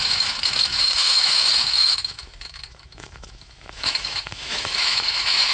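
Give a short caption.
Loose glass test tubes clinking and rattling against each other inside a plastic bag as a hand stirs through them, with the bag crinkling.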